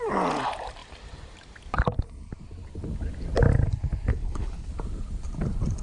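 Water sloshing and rumbling, heard muffled through a camera held underwater beside a kayak. A knock about two seconds in marks where the muffled sound begins.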